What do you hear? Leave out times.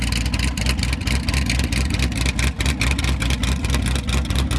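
Boss Hoss Super Sport's 6.2-litre LS3 Corvette V8, fitted with a performance camshaft, idling with an uneven beat that goes up and down.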